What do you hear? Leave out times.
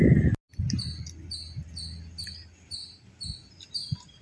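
Loud, close-up chewing and crunching of crab with rice, with a few sharp cracks.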